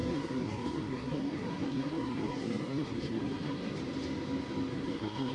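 Inside an electric tram car: the steady running noise of the car, with a constant electrical hum of several held tones.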